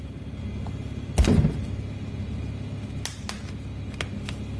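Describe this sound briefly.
Scattered sharp clicks and taps from a Xiaomi Redmi 4A phone being handled: fingers and nails knocking on its metal back and frame.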